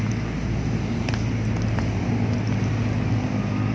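Steady low rumble and hum of running engines, like city traffic, with a few faint ticks.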